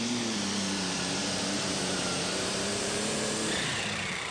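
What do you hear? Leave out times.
Turbocharged diesel pulling tractor engine at full throttle under load.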